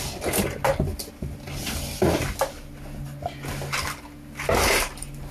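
Knocks and clicks of makeup containers being handled while someone rummages for a product, a few separate knocks with the loudest about five seconds in.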